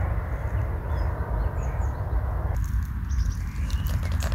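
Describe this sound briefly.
Outdoor garden ambience: a steady low rumble with a few faint bird chirps.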